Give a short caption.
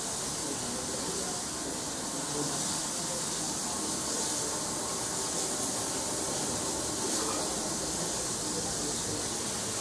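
Food sizzling in a frying pan over a lit gas burner: a steady hiss throughout, with a few light clicks.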